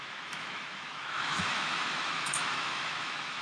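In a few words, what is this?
computer fan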